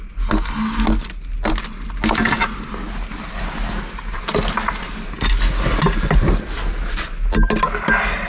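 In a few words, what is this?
impacts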